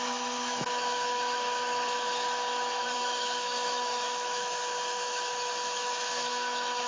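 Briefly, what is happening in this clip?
Band saw running and cutting into a thick wooden block, a steady machine hum with the hiss of the blade through the wood.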